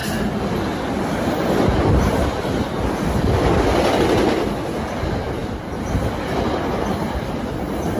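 NJ Transit ALP-45DP locomotive and its Comet passenger cars running past the platform: continuous noise of wheels on rails, loudest about one and a half to four and a half seconds in as the locomotive and first cars go by.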